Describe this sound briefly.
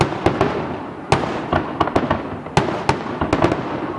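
Fireworks display.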